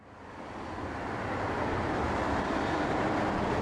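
Steady outdoor background rush, a noise without any tone or pitch, fading up gradually from near silence over the first couple of seconds.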